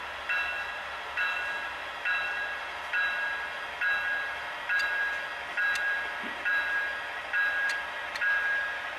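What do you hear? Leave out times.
Model diesel locomotive sound decoder playing through a small onboard speaker.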